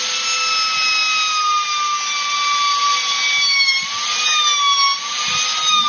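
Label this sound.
power tool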